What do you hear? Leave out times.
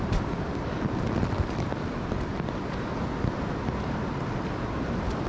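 Steady rushing of a river flowing over rapids, with a light click or two of footsteps on rock.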